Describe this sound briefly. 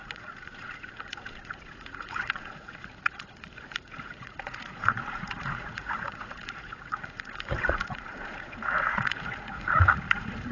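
Muffled underwater sound through a camera's waterproof housing: a steady rush of water with scattered clicks and a few dull thumps.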